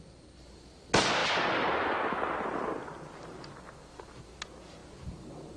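Single rifle shot from an Indian-made Lee-Enfield bolt-action rifle chambered in .308 Winchester, fired about half a second in, with a long echo that fades over about two seconds.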